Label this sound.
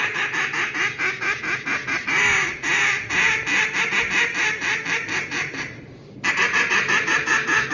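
duck call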